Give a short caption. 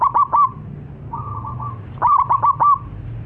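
Zebra dove (perkutut) cooing.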